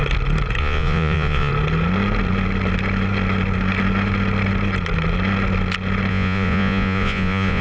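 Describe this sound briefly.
Honda ATV engine running while riding, its pitch dipping a few times as the throttle eases.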